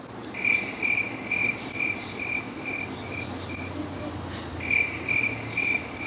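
Toy lie-detector shock machine beeping in an even pulse, about two short high beeps a second, while a hand rests on it for the reading. The beeping breaks off for a moment after the middle, then starts again.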